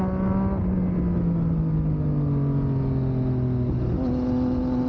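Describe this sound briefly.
Yamaha MT-09's 847 cc inline-three engine running through an Akrapovic exhaust while the motorcycle is ridden.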